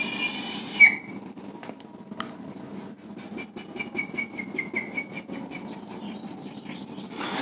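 Whiteboard marker squeaking across the board as a line is drawn: one longer squeaky stroke in the first second, then a quick run of short squeaky strokes, hatch marks along a curve, a few seconds in.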